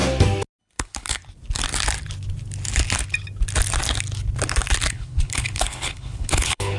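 Electric masala grinder grinding dry roasted whole spices, coriander seeds among them: irregular crunching and crackling over a steady low hum.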